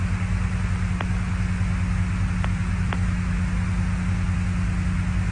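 Steady hiss and low hum of the Apollo Moon-to-Houston radio link with no one talking, broken by three short clicks, one a little over half a second in and two close together near the middle.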